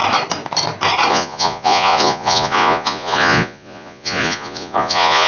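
Steel spoon scraping and clicking against the inside of a stainless steel saucepan while milk is stirred as it boils down, in quick irregular strokes with a short pause about three and a half seconds in.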